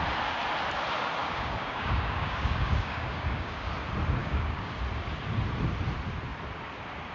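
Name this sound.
jet engine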